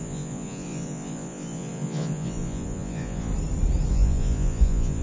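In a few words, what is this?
spark igniter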